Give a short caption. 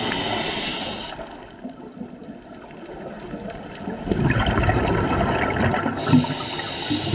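Scuba regulator breathing underwater, about four breaths: each has a gurgling rumble of exhaled bubbles and a short high hiss of inhaled air through the regulator.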